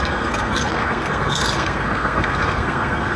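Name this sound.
chip bag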